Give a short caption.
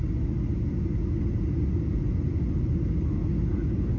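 Boeing 737-800 cabin noise on final approach, heard from inside at a window seat: a steady low roar of engines and rushing air, unchanging throughout.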